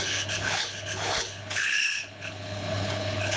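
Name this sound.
wood lathe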